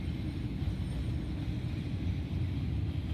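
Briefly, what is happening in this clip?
Freight train's boxcars rolling past close by: a loud, steady noise of steel wheels on the rails that stops abruptly.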